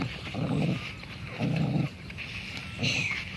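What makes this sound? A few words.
puppy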